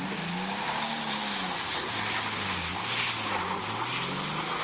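Car engine revving hard, its revs rising sharply and then swinging up and down several times, over a dense rushing noise from wheels spinning in mud.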